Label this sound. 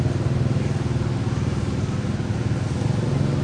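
engine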